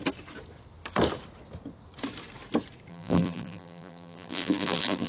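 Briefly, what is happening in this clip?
Split firewood logs being set down by hand into a wooden pallet-wood box.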